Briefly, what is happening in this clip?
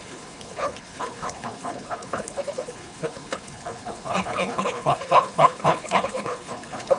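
Domestic white geese honking and cackling in bursts of rapid calls, with short pauses between the bursts.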